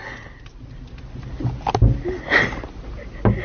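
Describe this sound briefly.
Car door and lock handling heard from inside the car: a string of sharp clicks and knocks.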